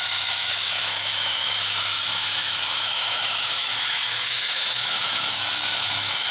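Reciprocating saw with a Starrett demolition blade running steadily as it cuts through thick steel on a Volkswagen Kombi, a continuous hiss of metal cutting over the motor's hum; the hum drops out near the end.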